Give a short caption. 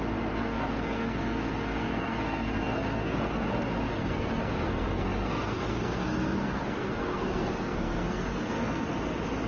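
Diesel engine of a fire appliance running at a steady speed, with a constant low hum and whine throughout. It is most likely the aerial ladder platform's truck engine, which drives the hydraulics for the raised boom.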